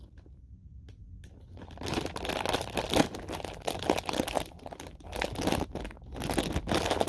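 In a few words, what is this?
snack bag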